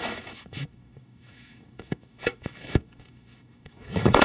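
Handling noise from the filming camera being picked up and repositioned: a short rustle, a few light clicks, then a loud clatter of knocks near the end.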